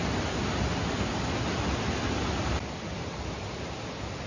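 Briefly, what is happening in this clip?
Mountain stream rushing and splashing over boulders in a rocky gorge, a steady white-water rush. It changes suddenly in loudness and tone several times as the shots change.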